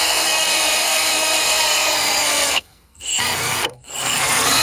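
Cordless drill spinning a small wire brush against a rusty steel hydraulic JIC fitting, scrubbing corrosion off its threads. It runs with a steady whine, stops about two and a half seconds in, then gives a short burst and spins up again near the end.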